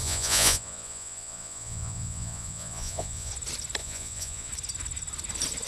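Field insects trilling steadily in a high, thin chorus over a low rumble, with one sharp knock just before half a second in.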